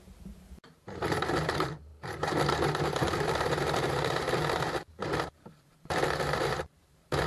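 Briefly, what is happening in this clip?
Janome 1 Step 2319S domestic sewing machine stitching along a pinned, folded-down cotton neckline.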